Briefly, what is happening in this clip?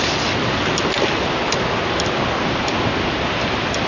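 Steady hiss of wind and water around a kayak.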